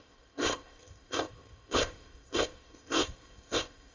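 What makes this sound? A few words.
chewing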